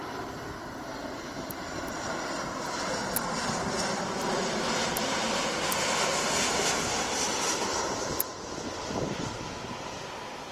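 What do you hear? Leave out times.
Boeing 737 jet airliner on landing approach passing low overhead, gear down.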